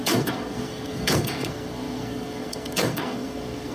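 Truck's power door lock actuators clunking four times as the door lock switch is worked, the switch grounding the pull-down signal wire to command the locks. A steady faint hum runs underneath.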